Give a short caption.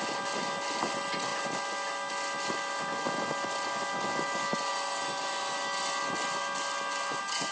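Wood lathe running with a steady whine while a gouge cuts a spinning wood-and-resin blank, the tool scraping and hissing as shavings come off.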